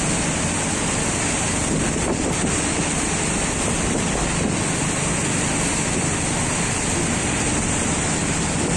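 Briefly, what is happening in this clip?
Steady wind buffeting the microphone over the rush of river water past a moving boat, with the low steady hum of the boat's engine underneath.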